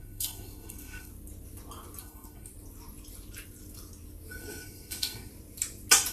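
Wet mouth sounds of a person eating close to the microphone: chewing, lip smacks and small clicks, with a sharper smack about five and a half seconds in and another near the end.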